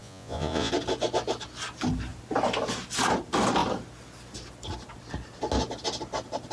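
Soft pastel stick scratching and rubbing on pastel paper in short, irregular strokes, laying textured gray onto drawn rocks. The sound is faint, with a single sharper tap about five and a half seconds in.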